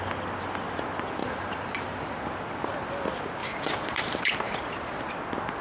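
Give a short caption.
Tennis ball bouncing on a hard court before a serve, among scattered sharp pops of balls on the courts around and faint distant voices.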